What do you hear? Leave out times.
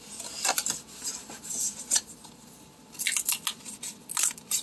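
Cardboard pull-tab lottery ticket being handled and its perforated tabs torn open by hand. A soft paper rustle comes first.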